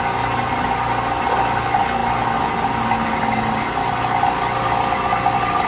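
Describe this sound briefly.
Steady low hum over even background noise.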